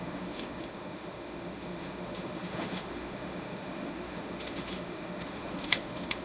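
Metal scissors snipping through tape-covered paper: one sharp snip about half a second in, then a quick run of snips near the end.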